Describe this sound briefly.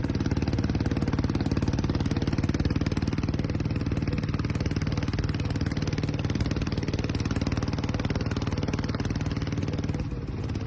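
Yanmar TF150 single-cylinder diesel on a two-wheel walking tractor running steadily under load as it pulls a trailer.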